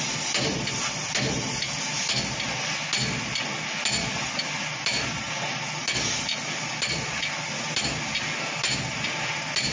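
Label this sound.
hammer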